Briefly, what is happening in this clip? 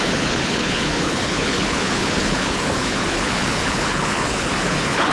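Mountain stream rushing.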